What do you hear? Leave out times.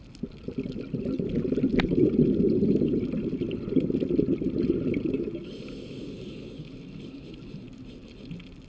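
Scuba diver breathing through a regulator underwater.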